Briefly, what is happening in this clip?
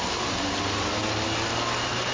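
Road traffic noise: a steady rush with a low hum and faint engine tones sliding up and down in pitch.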